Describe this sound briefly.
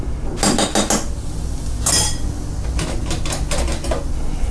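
Metal kitchen utensils and dishes clinking in a scattering of sharp knocks.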